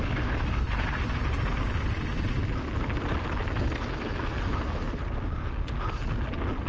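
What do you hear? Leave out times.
Wind buffeting the action camera's microphone and a Canyon Torque mountain bike's tyres rolling over a loose gravel trail at speed.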